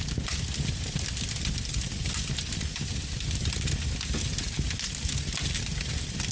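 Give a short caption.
Steady crackling with scattered sharp pops over a constant low rumble.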